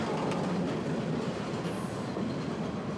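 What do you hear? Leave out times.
Freight train of enclosed autorack cars rolling past.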